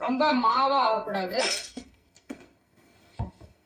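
A woman talking for about the first two seconds, then a few short, separate clinks of kitchen utensils against dishes as ingredients are handled.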